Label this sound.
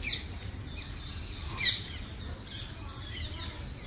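insects and birds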